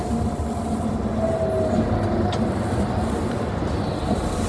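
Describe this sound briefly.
City bus on the move, heard from inside: a steady low rumble of engine and road noise, with a faint whine that comes and goes and glides up and down in pitch.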